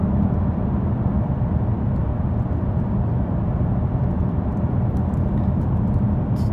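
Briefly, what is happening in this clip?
Steady low rumble of road and engine noise inside a moving car's cabin.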